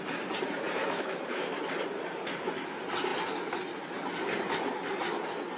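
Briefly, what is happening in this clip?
Goods-train flat wagons rolling steadily past, their wheels clacking over the rail joints in a continuous string of sharp clicks over the rumble of the rolling wagons.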